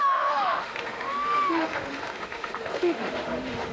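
Indistinct voices of people talking, with short rising and falling phrases near the start and again about a second in, over open-air background murmur.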